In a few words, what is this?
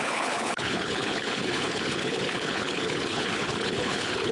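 stream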